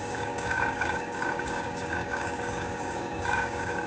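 Roasting peanuts, cumin seeds and garlic cloves being stirred in a dry nonstick frying pan with a silicone spatula, with soft repeated stirring strokes over a steady background hum.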